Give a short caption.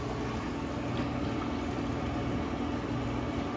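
Liebherr LC 502 CNC gear hobber cutting a gear under flood coolant: a steady machine hum with a constant splashing rush of cutting oil over the hob.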